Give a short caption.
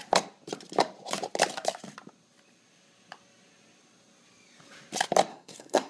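Plastic Speed Stacks sport-stacking cups clattering in fast runs of sharp clicks as they are stacked up and down.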